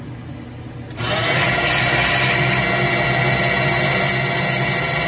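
Fast hole EDM drilling a start hole with a brass tube electrode. A low machine hum gives way about a second in to a loud, steady buzzing hiss as the electrode starts burning into the steel block.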